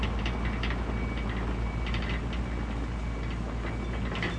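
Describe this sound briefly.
Mini excavator's diesel engine running steadily under load as the machine tracks along pushing loose dirt with its dozer blade, with irregular clanking and rattling from the tracks and undercarriage.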